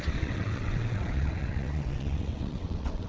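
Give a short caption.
Road traffic going by.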